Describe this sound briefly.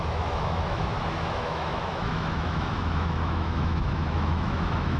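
U.S. Navy LCAC hovercraft running under power: the steady loud roar of its gas turbines, ducted propellers and lift fans, with a low drone and a rushing of air and spray. The sound shifts abruptly a few times.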